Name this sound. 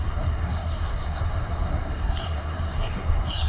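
birds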